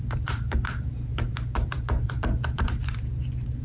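Rapid, irregular light clicks and taps, several a second, thinning out about three seconds in.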